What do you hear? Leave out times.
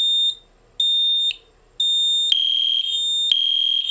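Fire alarm horns sounding in a fire drill set off from an EST iO64 panel.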